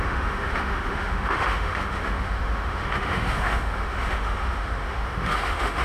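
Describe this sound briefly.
Wind buffeting the microphone over a steady low rumble, with a few short rustles of a waterproof jacket being put on and adjusted.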